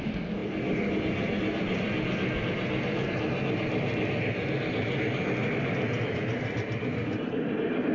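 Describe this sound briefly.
O gauge model trains running past on the layout track: a steady rolling noise of wheels on rail mixed with motor hum as a smoking steam locomotive and the cars behind it go by.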